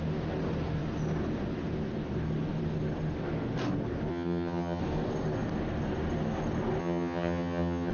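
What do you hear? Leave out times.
BreckConnect gondola cabin running along its cable with a steady rumble.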